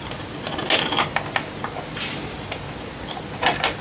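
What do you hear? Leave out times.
Scattered light clicks and taps of hardware being handled as the Antec Kühler H2O 920's water block is seated on the CPU and fitted to its mounting by hand.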